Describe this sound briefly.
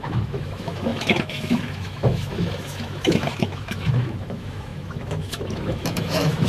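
Choppy sea water slapping and sloshing against a small boat's hull in irregular splashes, over a steady low rumble.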